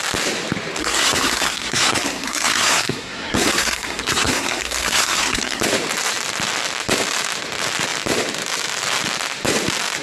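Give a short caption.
Toschpyro Gigaverbund, a 144-shot firework compound cake, firing: one shot.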